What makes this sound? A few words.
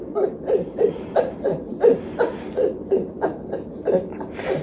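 woman's voice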